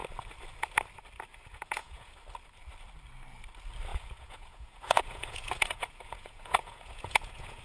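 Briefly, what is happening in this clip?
Lapierre Spicy full-suspension mountain bike descending a rough dirt and rock trail: tyres rumbling over the ground, rushing wind, and frequent sharp clatters and knocks as the bike hits stones and roots.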